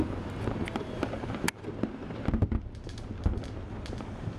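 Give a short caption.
Distant fireworks going off: a continuous low rumble of far-off bursts, with sharp bangs and crackles scattered throughout.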